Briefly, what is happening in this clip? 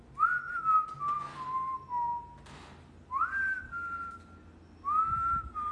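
Whistling.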